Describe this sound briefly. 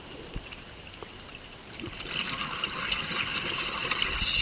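Scuba diver breathing underwater through a regulator.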